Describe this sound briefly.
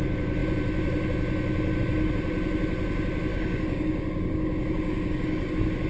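Honda Pioneer 1000 side-by-side's parallel-twin engine idling steadily while the machine stands still.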